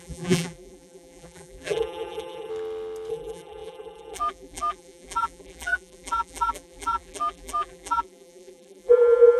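Touch-tone desk telephone: the dial tone comes on as the handset is lifted, about ten quick key tones follow as a number is punched in, and the first ring of the ringback tone starts near the end. A brief rustle comes before the dial tone.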